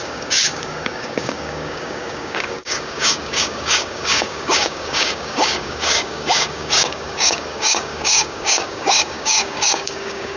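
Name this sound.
hammer drill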